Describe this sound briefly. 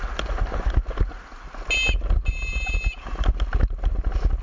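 Bicycle rolling over cobblestones, bike and mounted camera rattling with a rumble and constant jolting knocks.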